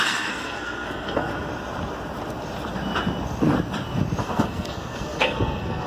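Outdoor background noise with wind rumbling on a phone microphone, swelling briefly at the start, and a few faint knocks.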